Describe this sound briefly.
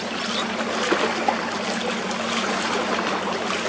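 Water lapping and splashing at the shoreline.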